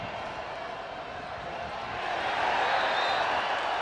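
Football stadium crowd noise that swells into louder cheering about two seconds in.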